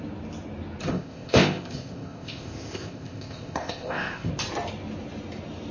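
Utensils knocking and scraping against plates and bowls as people eat, with one sharp, loud knock about one and a half seconds in and a few softer clinks around four to five seconds.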